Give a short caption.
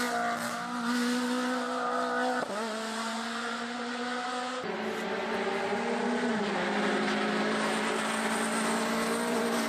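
Rally car engines revving hard on a tarmac stage: the engine note climbs and drops again and again as the cars accelerate and shift through the gears.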